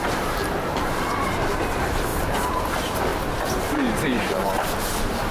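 Passersby talking as they walk past, their voices rising and falling and loudest near the end, over a steady low background hum.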